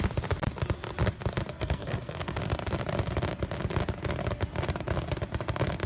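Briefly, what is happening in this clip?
Fireworks display in a dense barrage: many aerial shells bursting in quick succession, the bangs overlapping with no break.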